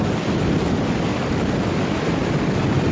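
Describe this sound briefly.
Wind rushing steadily over the microphone of a skier's action camera at about 55 to 65 km/h, a loud, even roar of air.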